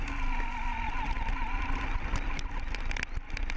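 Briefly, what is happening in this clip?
Radio-controlled off-road buggy driving over sand, heard from a camera mounted on the car: its motor gives a steady, slightly wavering whine, with frequent short knocks as the chassis bumps over the ground.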